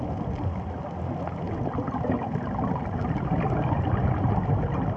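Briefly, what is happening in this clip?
Underwater ambience heard through an action camera's waterproof housing: a steady rushing water noise with many small crackles.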